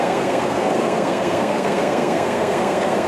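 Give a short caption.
Steady in-flight cabin noise inside a KC-135 Stratotanker, the hiss of its engines and the airflow.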